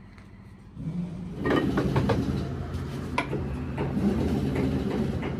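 Hand ratchet wrench clicking in irregular runs as it turns a fitting on a truck tie rod end held in a bench vise, with one louder metallic click about three seconds in. A steady low hum starts about half a second in and runs underneath.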